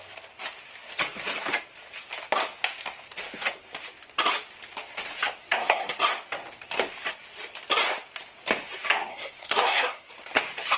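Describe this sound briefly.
Steel plastering trowel scraping and clinking in irregular strokes as fibered cement stucco is scooped up and pressed onto metal lath.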